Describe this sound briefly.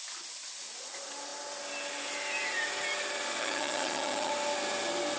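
Merseyrail PEP electric multiple unit pulling away, its traction motors whining in several tones that climb slowly in pitch as it gathers speed.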